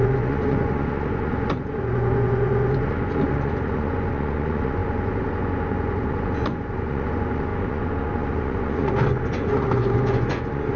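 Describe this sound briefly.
Engine idling steadily, most likely the tractor hitched to the brush cutter, with a few brief clicks and clatters.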